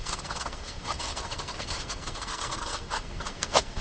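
Pen writing on a grid-paper notebook page: a faint run of short, irregular scratching strokes as block letters are written.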